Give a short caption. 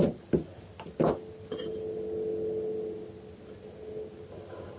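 Handling noise at a wooden workbench: a fir block being turned and a steel rule and tape measure set against it, in two bursts of scrapes and knocks with a single sharp knock between them, plus light scratching of a pen marking the wood.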